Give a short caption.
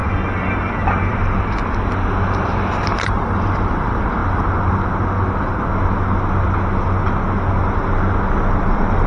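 Street ambience with a steady low hum and road noise, and a few faint clicks.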